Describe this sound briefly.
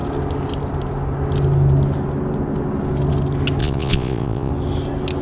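Ice climbing hardware on a lead climb.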